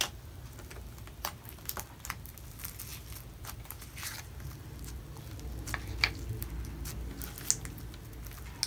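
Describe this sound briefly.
Green jelly slime being squeezed out of a small plastic cup and stretched by hand, giving faint scattered clicks and sticky crackles.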